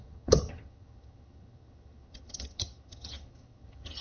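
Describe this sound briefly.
Slime squeezed, poked and stretched by hand, giving irregular short bursts of sticky crackling and tearing noise with quiet gaps between.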